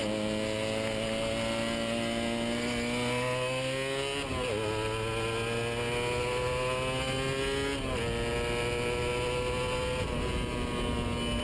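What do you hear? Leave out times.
Kawasaki 150 RR's stock two-stroke single-cylinder engine under way, still in its run-in period.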